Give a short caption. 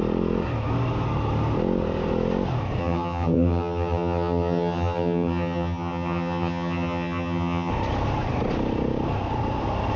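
Off-road motorcycle engine running under way.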